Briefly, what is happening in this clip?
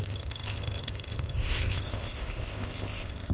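Spinning reel ticking rapidly in fits, with a few single clicks, while a hard-fighting hooked salmon is played on the line, over a low steady rumble.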